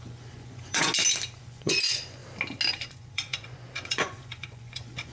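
Wrenches clinking against the bolt and coupling nut of a homemade ball-joint splitter as it is worked between an ATV's ball joints. There are about a dozen separate metal clinks and taps, with a brighter, ringing clink about one and a half seconds in.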